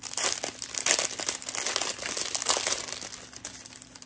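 A plastic-wrapped package crinkling and rustling as hands pull it open, in irregular bursts that are loudest a little after a second in and again near three seconds.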